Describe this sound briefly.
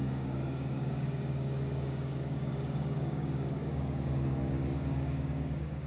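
Model steam locomotive and train running along garden railway track: the steady hum of its electric motor and gearing, with the rush of wheels rolling on the rails.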